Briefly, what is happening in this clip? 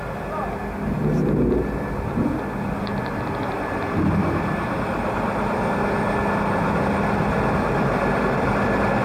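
A motor vehicle engine running close by with a steady low hum.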